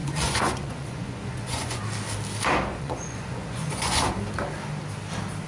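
Chef's knife slicing through a red onion and knocking on a plastic cutting board: about five or six separate cuts, the loudest a little under halfway, over a steady low hum.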